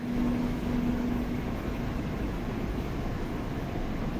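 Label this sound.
car park ambience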